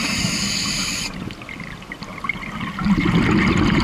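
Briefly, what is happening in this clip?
Scuba diver breathing through a regulator underwater.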